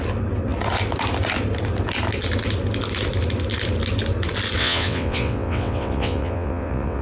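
Crinkling and tearing of a small snack packet's wrapper being opened by hand: a quick run of crackles, busiest from about half a second in until near the end.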